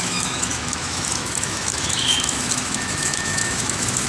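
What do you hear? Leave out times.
Outdoor ambience.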